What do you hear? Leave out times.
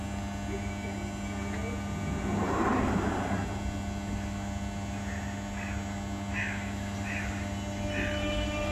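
Jubilee line 1996 Stock train standing at the platform, its onboard electrical equipment giving off a steady multi-tone electric hum.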